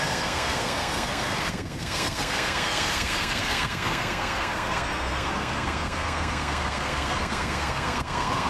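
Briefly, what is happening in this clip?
MAX light rail train pulling out of the station under steady rain. Its traction motors give an electric whine of several tones that rises, holds, steps up and rises again as the train gathers speed.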